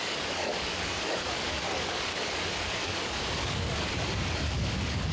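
Steady wind hiss on a handheld camcorder's microphone in strong wind, with low buffeting that builds over the last two seconds.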